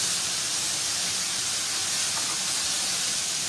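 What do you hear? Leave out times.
Steady, even hiss of workshop background noise.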